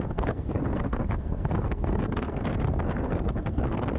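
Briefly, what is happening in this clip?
Wind buffeting the microphone over the steady running noise of a moving passenger train, with no break in level.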